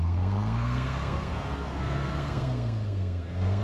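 4WD engine revving hard under load as the vehicle ploughs through deep mud, its pitch rising, wavering and dipping briefly near the end. A rushing noise of tyres churning mud swells through the middle.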